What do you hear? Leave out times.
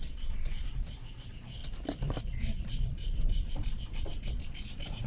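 Car engine running at low speed as the car is reversed and manoeuvred into a parking spot, heard from inside the cabin as a steady low rumble, with a louder stretch early on. Insects trill faintly outside.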